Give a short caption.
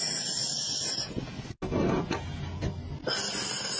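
Handheld laser welder firing on steel.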